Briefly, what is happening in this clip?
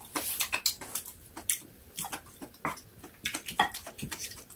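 Close-up eating sounds: chewing and lip smacking, with a wooden spoon scraping and tapping against a stone pot as rice is scooped out, in irregular small clicks and scrapes.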